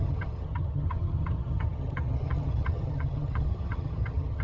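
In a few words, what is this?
turn signal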